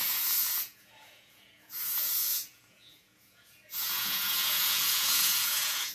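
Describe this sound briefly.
Aerosol spray can hissing in three sprays.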